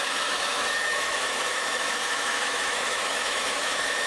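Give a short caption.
Domestic hair dryer on its high setting blowing air through a funnel taped on as a nozzle: a steady rush of air with a steady high whine.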